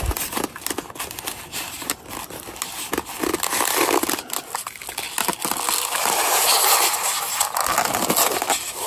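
Packaging crinkling and foam rubbing in scattered small crackles and clicks as a diecast model truck is wiggled out of a tight Styrofoam box insert.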